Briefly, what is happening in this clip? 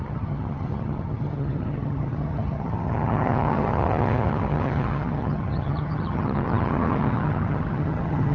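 Outdoor background noise.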